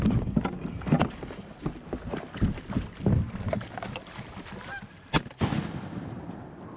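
Canada geese honking repeatedly, then a single shotgun blast about five seconds in.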